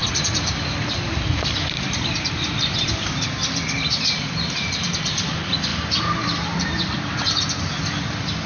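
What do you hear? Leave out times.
Small birds chirping in quick, scattered clusters of short high notes over a low, steady background rumble.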